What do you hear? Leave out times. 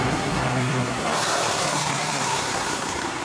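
Road traffic on a city avenue.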